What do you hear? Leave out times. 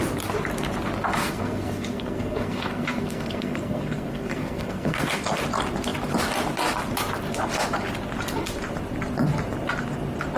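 A black puppy suckling milk from a baby bottle's rubber nipple: irregular wet clicks and smacks of its mouth working the teat, coming in clusters with short lulls between.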